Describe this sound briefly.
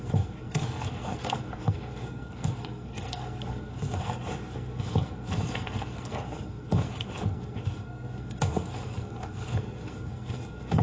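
Julienned carrot and daikon strips being tossed by a gloved hand in a stainless steel bowl: irregular rustling and light clicking of the vegetables against each other and the bowl.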